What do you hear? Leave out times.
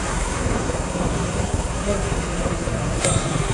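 Motorcycle riding through city traffic: the engine running steadily under a dense rush of road and traffic noise.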